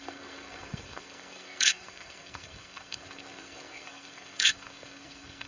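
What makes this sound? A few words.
ambience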